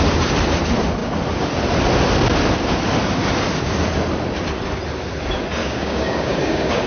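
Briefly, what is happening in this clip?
A freight train's cars (covered hoppers and autoracks) rolling past close by: steady, loud wheel-on-rail noise with scattered clicks from the wheels.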